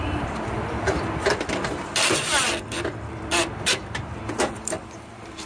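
DeWalt 20V cordless driver spinning briefly, driving mounting screws into the fountain's sheet-metal frame: one short run a little over one and a half seconds in, then several sharp clicks and knocks of the screws and metal.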